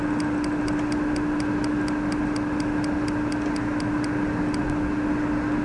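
A steady hum over a constant noisy background, with a fast, even ticking of about four to five ticks a second that stops about two-thirds of the way through.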